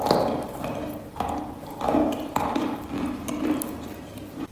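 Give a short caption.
Chalk being bitten and chewed close to the microphone.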